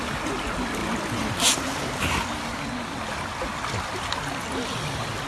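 Shallow, clear Isuzu River babbling steadily over a pebbly bed, with two brief louder hisses of water about one and a half seconds in.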